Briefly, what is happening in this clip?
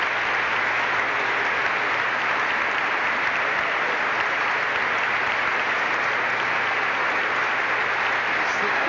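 A large crowd applauding steadily, a dense unbroken clapping that holds at the same level throughout.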